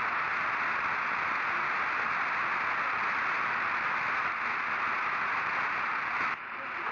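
Steady radio static hiss on an open communications channel with no voice on it, dropping briefly about six and a half seconds in before carrying on.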